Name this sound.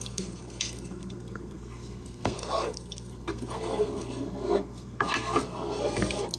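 water pouring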